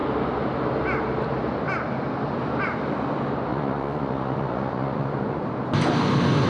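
Steady outdoor background noise with a bird calling three times, short chirps about a second apart. About two-thirds in, it cuts to louder, steady factory machinery hum with a low drone and faint high whines.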